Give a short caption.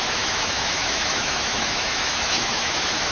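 Heavy rain falling, a steady hiss with water running. A low hum lies under it in the first part.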